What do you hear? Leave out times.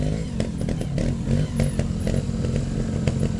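Trials motorcycle engines idling.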